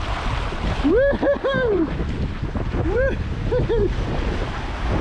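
Water rushing down a water slide under a rider on an inflatable ring, with wind buffeting the microphone. The rider whoops five times, three short whoops about a second in and two more about three seconds in.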